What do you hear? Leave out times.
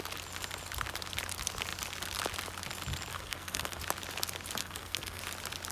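Rain falling on a plastic sheet and wet card, a steady dense crackle of many small drop impacts.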